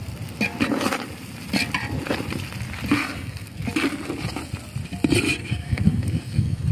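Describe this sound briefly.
Soaked flattened rice (poha) tipped into a pot of frying potato masala, with a steady sizzling hiss.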